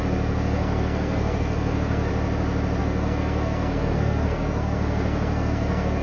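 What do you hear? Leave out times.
Wood-Mizer LT40 Wide bandsaw sawmill running with a steady engine drone.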